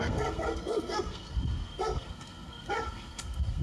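A dog barking: a quick run of barks in the first second, then single barks about once a second.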